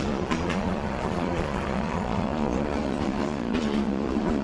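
Moving passenger train heard from inside the carriage: a steady loud rumble, with irregular clacks from the wheels over the rail joints.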